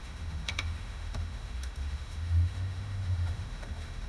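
Light metallic ticks and clicks from a small screwdriver turning the height screws of a Stratocaster's steel bridge saddles while the string action is set. A quick cluster of clicks comes about three-quarters of a second in, then single ticks spread out.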